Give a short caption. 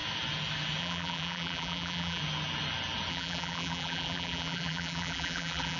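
Two GE wide-cab diesel-electric locomotives running at the head of a freight train as it approaches, a steady engine sound that grows louder.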